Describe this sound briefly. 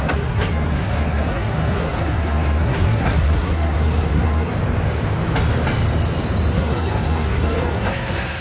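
Double-stack container freight cars rolling past across a steel girder bridge: a steady, heavy rumble of wheels on rail.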